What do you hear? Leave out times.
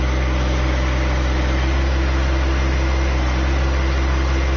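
John Deere 1025R compact tractor's three-cylinder diesel engine running at a steady speed.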